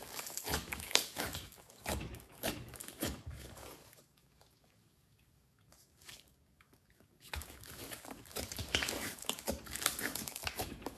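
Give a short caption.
Thick orange glitter slime being stretched, folded and pressed by hand, giving sticky crackling and popping sounds. They come in several bursts with short quiet gaps.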